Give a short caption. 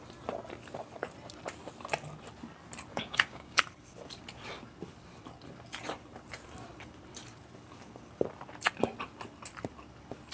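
A person chewing and smacking their lips while eating beef stew and rice by hand: a steady run of short wet mouth clicks.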